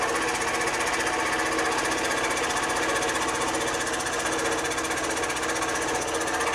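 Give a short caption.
PS Wood electric scroll saw with a Super Sharp #5 blade running steadily, the blade stroking up and down as it cuts through a block of pine.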